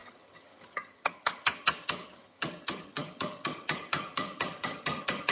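Small hammer tapping a steel brake lock pin to drive it into place through the brake parts: quick, sharp metallic taps, about five a second. They start about a second in, pause briefly, then run on steadily.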